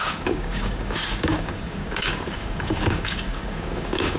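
Close-up eating sounds of cooked crab claw: irregular sharp clicks and cracks as the shell is bitten and picked apart with the teeth and fingers to get at the meat.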